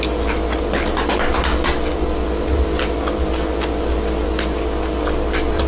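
Soft close-mouthed chewing of a dumpling: faint, scattered small wet clicks over a low steady hum.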